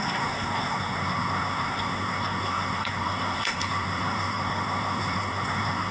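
Munchkin mother cat licking just after giving birth: faint wet licking sounds over a steady low hum. Two sharp clicks come about half a second apart, a little past the middle.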